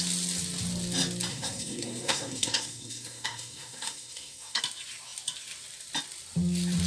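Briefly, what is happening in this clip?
Serabi batter sizzling in the cups of a hot serabi pan, with a metal spoon clicking and scraping against the pan as the cakes are worked.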